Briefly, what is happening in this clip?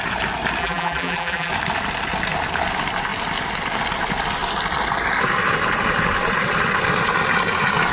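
Steady rushing of water pouring from an irrigation channel into a flooded rice paddy.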